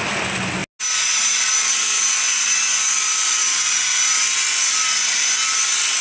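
Corded electric rotary polisher running steadily with a high motor whine as its foam pad buffs a car's painted fender. Before it there is about a second of a different, noisier sound that cuts off abruptly.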